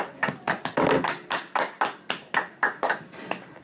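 Hand clapping as a short round of applause: sharp, even claps at about four a second, stopping shortly before the end.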